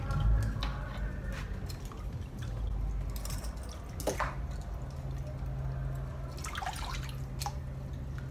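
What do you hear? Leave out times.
Irregular small splashes and drips of water as a rat-shaped wake bait is pulled across the surface of a water-filled plastic tub, with a steady low hum underneath.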